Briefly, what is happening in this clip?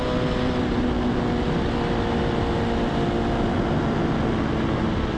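Superbike engine heard from the rider's own bike, rising and falling in pitch through the gears with heavy wind rush.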